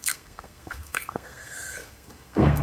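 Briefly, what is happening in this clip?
A person chewing a mouthful of fried samosa close to the microphone: soft wet mouth sounds, small crunches and lip clicks.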